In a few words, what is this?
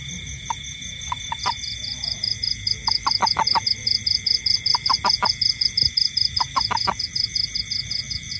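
toad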